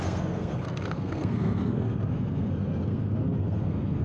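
Several scooter and motorcycle engines running at low revs in a group of riders, a steady low engine hum, with a few faint clicks in the first second or so.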